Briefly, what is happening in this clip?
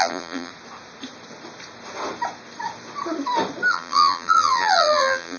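Three-week-old Doberman puppies whining, a series of high cries that each slide down in pitch.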